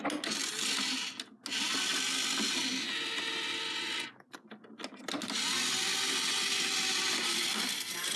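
Mini toy claw machine's small electric motors whirring as the claw travels across the cabinet, cutting out briefly about a second in and again for about a second midway, with a few sharp clicks as it stops and starts.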